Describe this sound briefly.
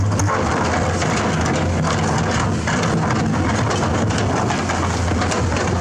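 Komatsu PC210-10 excavator's steel bucket scraping and digging through wet riverbed gravel and boulders, stones grinding and clattering throughout, over the steady low hum of its diesel engine.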